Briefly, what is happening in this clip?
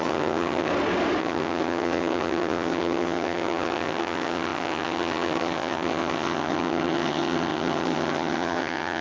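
A pack of dirt-track race trucks running together, many engines at once, their pitch rising and falling as the drivers accelerate down the straights and lift for the turns.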